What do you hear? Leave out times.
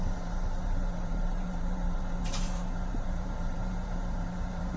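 Running noise of an LIRR M7 electric railcar heard inside its restroom: a steady rumble with a constant low hum. About six short bursts of air hiss come through it.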